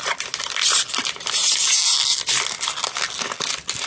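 Foil wrapper of a Pokémon card booster pack being torn open and crinkled by hand: a run of sharp crackles, with a denser stretch of tearing about two seconds in.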